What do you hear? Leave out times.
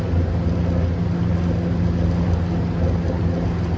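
Motorboat engine running steadily underway, a constant low drone, with the propeller wash churning and splashing behind the stern.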